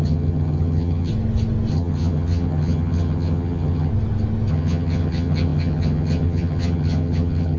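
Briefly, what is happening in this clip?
Double-edge safety razor scraping through lathered stubble in short strokes.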